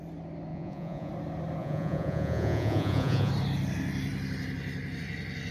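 A motor vehicle passing on the road: engine and tyre noise growing louder to a peak about two and a half seconds in, then fading.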